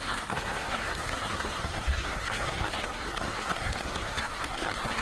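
Water gushing steadily from the open end of a PVC pipe and splashing onto the ground: a steady rushing noise, the outflow of a pump running without electricity.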